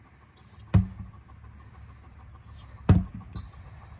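Sledgehammer slamming down onto a large tractor tire: two heavy thuds about two seconds apart, the second a little louder.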